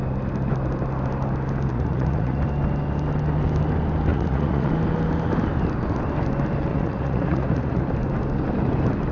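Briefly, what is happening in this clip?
BMW K75's three-cylinder engine running on the move under a steady rush of wind and road noise.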